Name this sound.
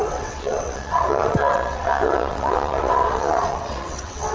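animal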